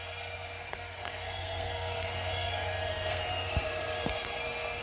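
Steady low electrical hum with a faint hiss, broken by a few light clicks and taps as the phone camera is handled and moved.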